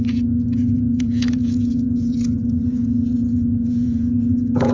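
A steady low hum with a rumble beneath it runs throughout. Over it come faint rubbing and scraping sounds of hands pressing a cardboard printing plate against paper, and a short papery rustle comes near the end.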